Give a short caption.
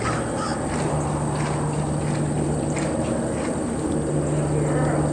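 Horse's hooves striking the sand arena footing in a steady trot, soft regular footfalls over a constant low hum.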